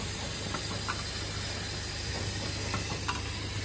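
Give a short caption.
Pneumatic automatic door hinge assembly machine running: a steady hiss with many small clicks and clacks, over a low hum.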